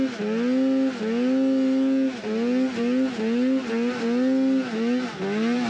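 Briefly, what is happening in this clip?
Mountain snowmobile's two-stroke engine revving up and down again and again as the throttle is worked through the snow.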